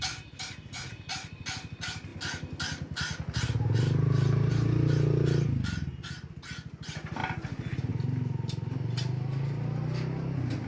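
Hand file rasping along a steel knife blade in quick strokes, about four a second, stopping about seven seconds in. An engine hums underneath, loudest around four to six seconds in.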